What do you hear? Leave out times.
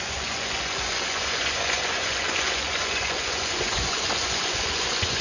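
A whole unfloured tilapia deep-frying in a large pot of hot oil: a dense, steady sizzle of bubbling oil.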